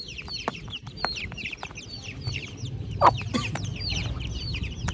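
A brood of Aseel chicks peeping continuously as they feed on egg pieces: many short, high, falling peeps overlapping one another. One louder, lower cluck stands out about three seconds in.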